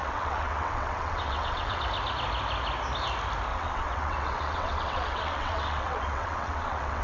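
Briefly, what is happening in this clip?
Small songbirds chirping.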